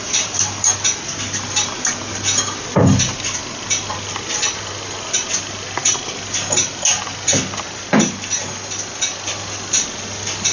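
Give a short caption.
Meths-fired coil-type pop-pop boat running almost silently on bath water: only faint, irregular ticks and clicks.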